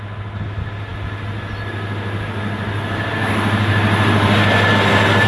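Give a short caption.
A consist of QR National diesel locomotives hauling grain wagons approaching and passing.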